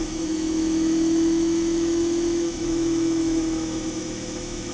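Chevrolet Nova race car's V8 engine heard from inside the cockpit, running at speed as one steady droning note. It grows quieter about three and a half seconds in.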